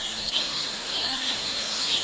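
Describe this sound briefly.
Small birds chirping, many short quick calls repeating irregularly over a steady outdoor hiss.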